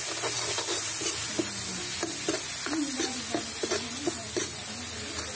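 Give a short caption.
Masala sizzling in a hot steel kadai.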